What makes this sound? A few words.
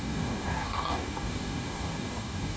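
soldering work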